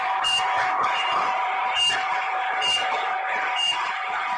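Cath-lab heart monitor beeping once per heartbeat, a short high beep about every 0.8 s, matching a heart rate of about 80. Under it runs a steady electrical hum and the hiss of old analogue tape.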